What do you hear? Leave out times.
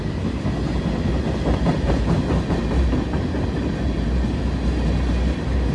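Mixed freight train of boxcars and tank cars rolling past, a steady rumble with the wheels clacking over the rail joints.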